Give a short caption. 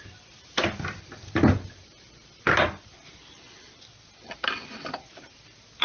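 Carving tools and a square being handled on a wooden workbench: scattered knocks and clinks of steel tools against wood.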